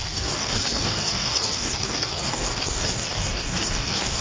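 Ground beef patties sizzling on a hot cast iron grill pan: a steady crackling hiss, with a sharp click just after the start and another near the end.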